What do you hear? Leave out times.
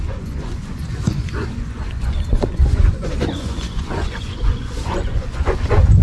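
Dogs playing close together on grass.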